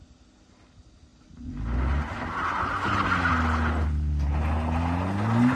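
Ford Focus engine revving hard as the car powers up a loose dirt hairpin, its wheels spinning and spraying gravel. The sound starts suddenly about one and a half seconds in, and the engine pitch sags and then climbs again near the end.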